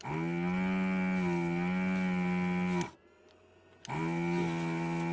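Katsu ZD-8915 vacuum desoldering station's pump running in two bursts of about three seconds each, a loud steady buzzing hum with a hiss of air, as the gun sucks molten solder off circuit-board joints. The second burst starts just over three and a half seconds in.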